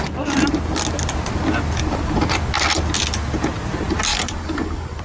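Small clicks and knocks of hands working a fitting at the edge of a wheelhouse roof, with two sharper clicks about two and a half and four seconds in, over a low steady hum.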